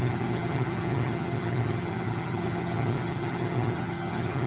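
Evinrude E-TEC 200 HP small-block two-stroke V6 outboard running steadily at a slightly raised idle, held at one speed, while fed water through its flush port.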